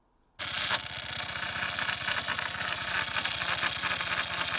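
Mondial 50 ZNU 50cc scooter engine running with a loud rattling, grinding noise from the belt and variator side. The mechanic later traces the noise to a loose front variator nut. The sound starts abruptly about half a second in.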